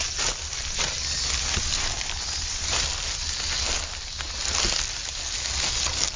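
Dry fallen leaves and pine needles crunching and rustling underfoot, a dense run of small crackles and snaps.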